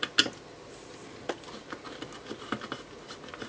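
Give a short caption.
Light, irregular clicks and taps of a screwdriver and hands against an aluminium instrument front panel and its circuit board.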